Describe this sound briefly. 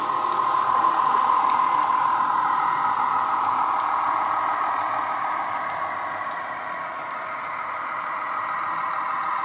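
Digitally sampled Class 170 Turbostar diesel engine sound from a model train's DCC sound decoder, played through small speakers as the model runs in and slows.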